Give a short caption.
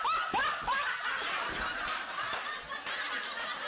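Laughter from several people, a dense mass of laughs with short rising and falling cries.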